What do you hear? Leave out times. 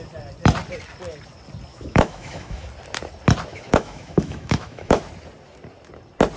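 Aerial fireworks bursting overhead: an irregular run of dozens of sharp bangs and pops, sometimes two or three in quick succession.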